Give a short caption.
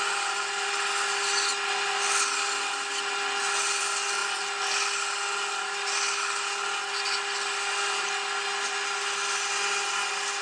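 Bandsaw running steadily with a constant motor hum, its blade cutting through a hardwood board.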